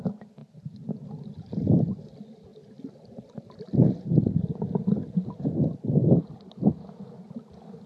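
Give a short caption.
Muffled underwater sloshing and gurgling picked up by an iPhone sealed in a waterproof case and held underwater.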